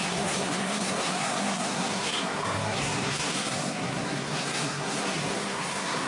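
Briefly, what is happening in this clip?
Water running and splashing steadily during a dog's bath, pattering onto wet fur and a wooden stand.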